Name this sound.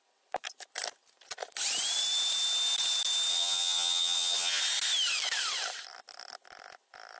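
rotary tool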